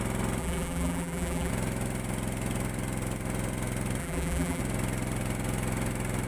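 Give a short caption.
Small wooden river boat's engine running steadily under way, an even, unchanging drone.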